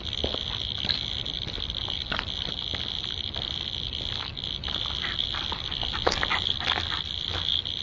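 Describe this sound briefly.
A steady, high-pitched chorus of frogs, with scattered light clicks and taps.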